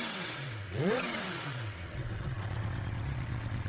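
Kawasaki Ninja H2's supercharged inline-four revved in neutral: a blip falling back, one more sharp rev about a second in, then settling to a steady idle from about two seconds in. A hiss rides over the revs as the throttle shuts, the venting of its aftermarket TurboSmart blow-off valve.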